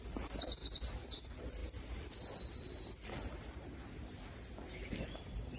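A songbird sings a fast run of high, sharp notes and trills for about three seconds.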